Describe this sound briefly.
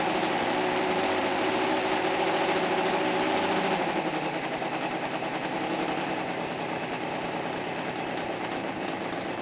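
Seidel 7-70 70cc seven-cylinder radial model glow engine running steadily with its propeller, just after starting.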